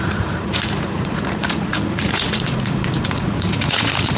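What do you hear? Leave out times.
Foil wrapper of a 1995-96 Fleer basketball card pack crinkling in the hands as it is picked up and opened.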